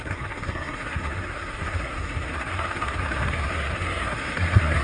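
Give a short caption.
Kart engine heard from the kart itself while lapping a wet track.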